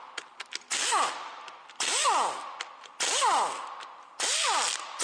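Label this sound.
impact wrench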